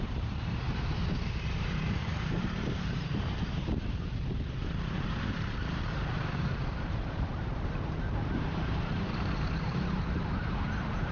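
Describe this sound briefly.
Wind buffeting an action camera's microphone on a moving fixed-gear bicycle, a heavy steady rumble, with road and traffic noise underneath.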